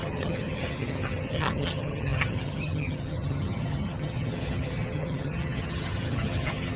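Steady low rumble of outdoor background noise, with a few faint short chirps or clicks about one and a half to two and a half seconds in.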